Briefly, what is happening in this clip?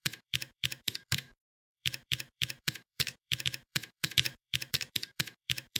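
Typing on a computer keyboard: a fast, uneven run of keystroke clicks.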